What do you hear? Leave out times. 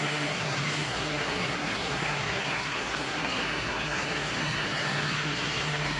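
Steady whir of ventilation fans in an indoor cannabis grow space.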